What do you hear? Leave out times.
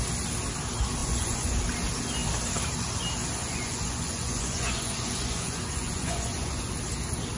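Potato slices frying in hot oil in a cast iron pot: a steady sizzle and bubbling, with a low rumble underneath and a few light clicks.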